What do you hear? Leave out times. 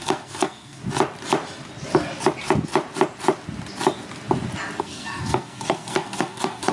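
Knife chopping food on a cutting board.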